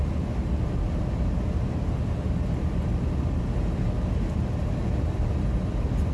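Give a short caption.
Steady engine drone and road noise inside a tractor-trailer's cab cruising at highway speed.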